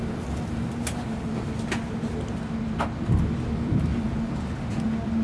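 Cabin noise inside a Class 390 Pendolino electric train on the move: a steady low rumble with a constant hum. A few sharp clicks sound in the first half, followed by some low knocks.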